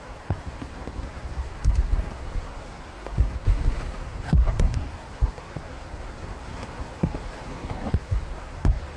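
Steady rain falling, with low thuds and the flap of a canvas tent panel being pulled and shaken out, and scattered sharp knocks, the loudest near the end.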